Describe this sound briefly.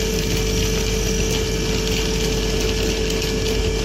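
H0-scale model freight train running: a steady electric hum from the Roco BR185 model locomotive's motor, with a faint rattle of the wagons' wheels on the track.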